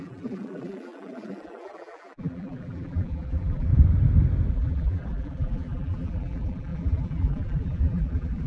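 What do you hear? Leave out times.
An engine idling with a steady low rumble.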